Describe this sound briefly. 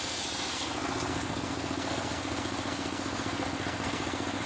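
Engine of a portable circular-saw sawmill running steadily with a fast, even pulse.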